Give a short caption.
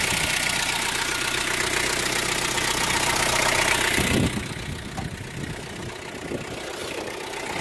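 Hyundai Starex's 2.5-litre turbo diesel engine idling steadily, with diesel clatter.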